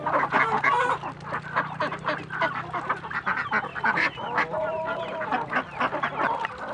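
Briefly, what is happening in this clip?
A crowded flock of domestic ducks feeding at a trough: continuous quacking mixed with rapid clicking of bills in the feed.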